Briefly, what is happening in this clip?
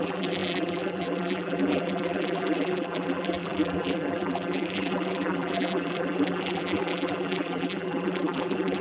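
Boeing 747-8 GEnx-2B turbofan engines running steadily at low power on the ground: an even jet rush with a steady low hum and a faint high whistle.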